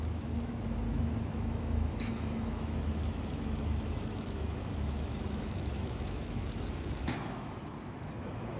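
Stick (arc) welding on a steel drain-grate frame: the arc crackles and sizzles over a steady low hum, starting suddenly, breaking off briefly a couple of times and stopping about a second before the end.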